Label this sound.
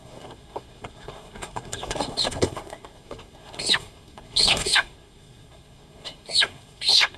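chicken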